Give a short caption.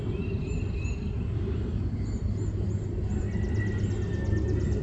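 Steady low outdoor rumble with faint bird chirps.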